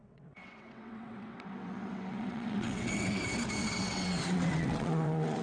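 Rally car approaching at speed, its engine revving hard and growing steadily louder, with a drop in engine pitch about four and a half seconds in.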